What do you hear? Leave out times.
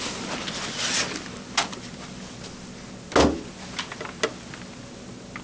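Handling noises at an office desk: a soft rustle, a sharp click.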